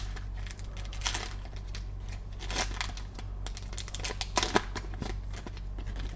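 A foil trading-card pack crinkling and tearing as it is opened, an uneven run of crackles and rustles.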